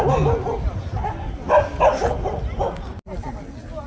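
Jindo dog barking twice in quick succession about two seconds in, over a murmur of people's voices.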